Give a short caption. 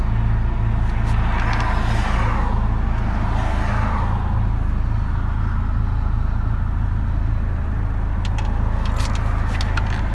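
Car cabin noise while driving: a steady low engine and road rumble.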